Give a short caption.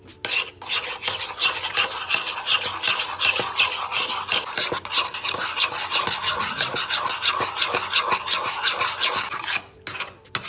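Metal spoon stirring a thick mayonnaise-and-ketchup sauce in a small bowl, scraping the sides in quick, continuous strokes.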